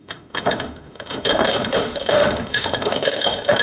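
Capped markers rattling and clicking against each other in a cup as a hand stirs through them and pulls one out: a busy clatter of many small clicks starting about half a second in.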